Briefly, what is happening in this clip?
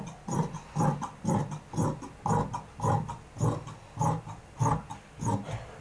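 Large tailor's shears cutting through grey stretch knit tracksuit fabric.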